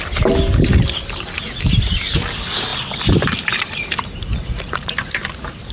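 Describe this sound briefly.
Hands mixing chicken drumsticks in a wet egg and milk batter.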